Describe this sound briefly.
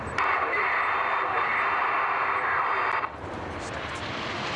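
Jet engines of a formation of nine BAE Hawk T1 trainers running as they fly past overhead. The noise swells and eases, with several abrupt jumps in level.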